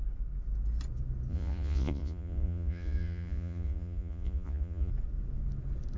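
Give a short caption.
Steady low rumble of a car's engine and tyres heard from inside the moving car.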